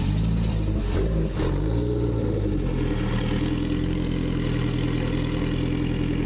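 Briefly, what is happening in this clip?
Sports car engine running at low revs as the car creeps along.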